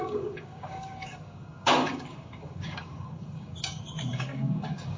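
A screwdriver and a plastic terminal cover clicking and knocking against a water pump's motor housing as the cover is worked open, with a sharp knock about one and a half seconds in and another a couple of seconds later.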